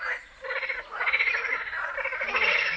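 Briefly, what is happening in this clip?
A chorus of frogs croaking, many fast-pulsed calls overlapping in a continuous run with only brief lulls.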